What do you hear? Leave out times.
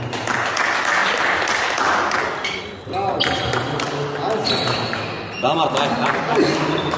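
Table tennis rallies: a celluloid-type plastic ball clicking off rackets and the table in quick series, with pauses between points.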